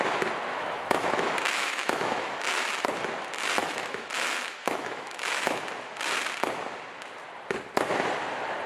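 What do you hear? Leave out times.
Monkey Madness 216-shot compound firework cake firing.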